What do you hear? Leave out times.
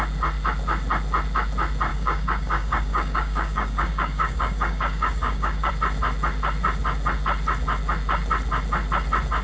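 Model Ivatt 2MT steam locomotive's DCC sound decoder playing recorded steam exhaust beats through its small speaker as the model runs on a rolling road.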